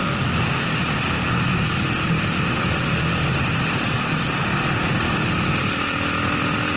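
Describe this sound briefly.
Kawasaki KLR650's single-cylinder four-stroke, fitted with a 42 mm Mikuni flat-slide carburettor, running under way, with wind noise over the microphone.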